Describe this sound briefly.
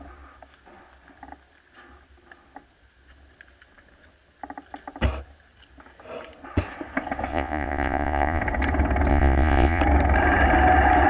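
Mountain bike rolling on tarmac: light freewheel ticking and a knock.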